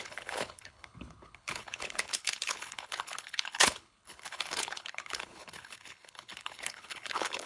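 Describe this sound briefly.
Clear plastic parts bag crinkling as it is handled and worked open in the hands.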